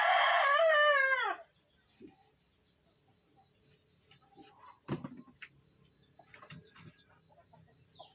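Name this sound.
rooster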